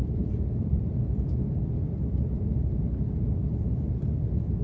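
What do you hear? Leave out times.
Steady low cabin noise inside an Airbus A330-300 in flight: engine and airflow noise heard through the fuselage, with a few faint ticks.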